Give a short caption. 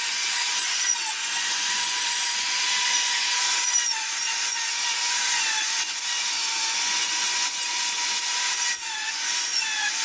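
Electric die grinder with a 1/4-inch Saburrtooth flame burr carving detail into wood: a steady high whine that dips briefly in pitch each time the burr bites.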